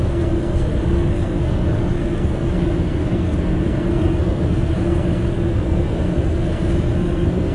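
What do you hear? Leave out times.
Fishing boat's engines running steadily underway: a constant low drone with a steady hum over it.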